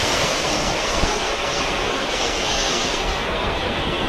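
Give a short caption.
Steady rushing ambient roar inside a subway station, with a few soft thumps.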